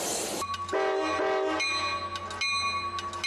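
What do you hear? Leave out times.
Passenger trains passing at speed, wheels clattering and rumbling on the rails.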